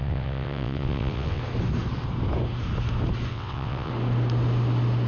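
Steady rush of water discharging below a hydroelectric dam, over a constant low hum.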